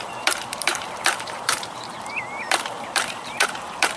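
A weathered, solid piece of pine wood being struck with a wooden stick, nine sharp dry knocks about two a second, with a pause of about a second in the middle. The wood is being broken open to look for resin-rich fatwood.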